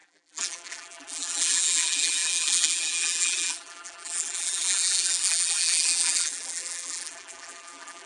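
Wood lathe switched on at turned-down speed, its motor humming steadily, while sandpaper is held against the spinning plum-wood blank. The sanding makes a loud rasping hiss in two long passes, then goes on more lightly.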